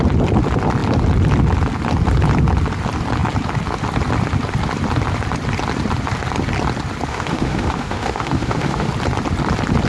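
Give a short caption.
Heavy rain falling steadily, a dense patter of drops hitting surfaces.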